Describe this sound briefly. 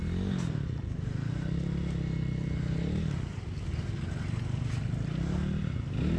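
Pit bike engine running steadily.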